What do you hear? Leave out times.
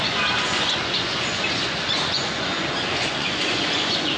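A songbird calling over steady outdoor background noise: a few scattered chirps.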